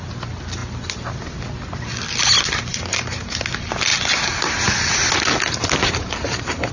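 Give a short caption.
Plastic wrap on an iPhone box crinkling and tearing as it is pulled off, with light taps of the cardboard box handled in the hands.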